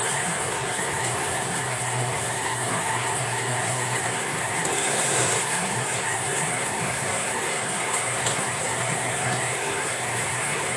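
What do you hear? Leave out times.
A running aquarium: a steady hum with an even watery hiss from the tank's aeration, its fine air bubbles rising through the water.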